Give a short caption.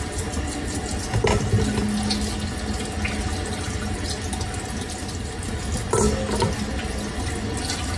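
Kitchen faucet running into a sink while a drinking glass is rinsed under the stream, with a few sharp knocks along the way.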